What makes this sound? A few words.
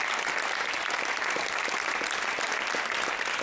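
applause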